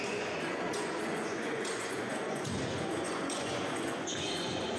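Table tennis rally: the plastic ball clicking off paddles and table about five times, roughly one hit every 0.8 s, the hit near the middle the loudest with a dull thud under it. Faint voices and play from other tables run underneath.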